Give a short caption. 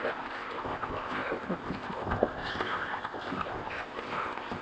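Paddle strokes and water rushing and splashing along a racing canoe at race pace.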